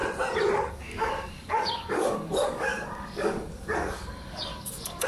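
A dog barking repeatedly, short calls about two a second.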